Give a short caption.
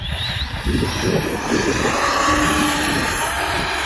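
ARRMA Outcast 6S RC truck's brushless electric motor whining up in pitch as the truck accelerates hard.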